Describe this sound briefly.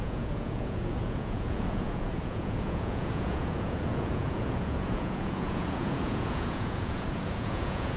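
Ocean surf washing into a sea cave: a steady rush of breaking and receding water.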